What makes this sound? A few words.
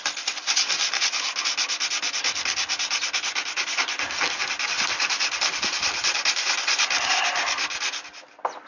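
sandpaper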